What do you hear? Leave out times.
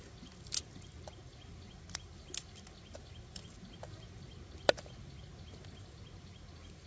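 Knife chopping on a wooden board.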